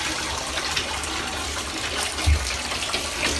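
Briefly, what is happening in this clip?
Water running steadily into a bathtub from the tap, a constant rush.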